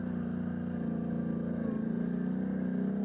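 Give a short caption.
Can-Am Outlander ATV engine running steadily while riding, its note dipping briefly and coming back up several times as the throttle eases and reopens.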